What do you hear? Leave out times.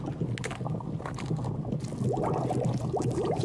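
Low water gurgling and sloshing.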